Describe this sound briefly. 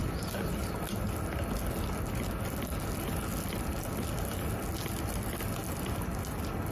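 Wire whisk stirring thick beer batter in a glass bowl: wet squishing.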